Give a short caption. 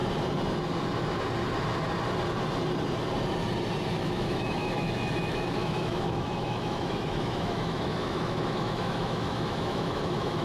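Steady rush of air past a glider's cockpit under aerotow, with the steady drone of the tow plane's engine ahead.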